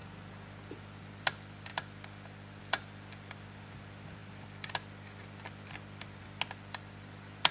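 Irregular small sharp clicks and taps, about a dozen, from a wooden toothpick and cloth working against the plastic REC key and metal chassis of a tape recorder during cleaning. A low steady hum runs underneath.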